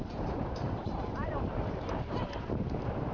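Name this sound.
wind noise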